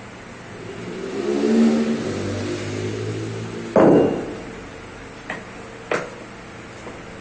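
A 24 kg kettlebell set down hard on a tiled floor, one loud knock with a short ringing tail about four seconds in, followed by two light clicks. Before it, a low rumble swells and fades.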